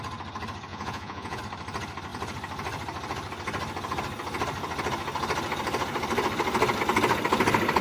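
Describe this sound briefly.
Eicher tractor's diesel engine running under load as it pulls a loaded trolley, with a fast, even chugging.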